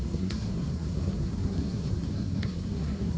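Steady low hum with a low rumble beneath it, and one faint click about half a second in.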